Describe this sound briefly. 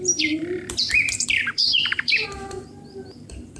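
Songbirds chirping.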